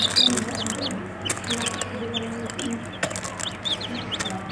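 Aseel hen clucking softly in low notes while her chicks peep over and over in short, high, falling cheeps. A few sharp taps come from the hen pecking grain in a plastic tub.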